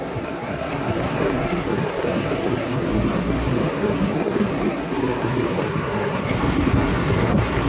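Steady rushing background noise with no speech, and a brief click near the end.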